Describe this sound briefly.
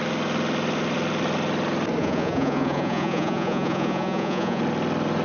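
Diesel tractor engine running steadily as the tractor is driven.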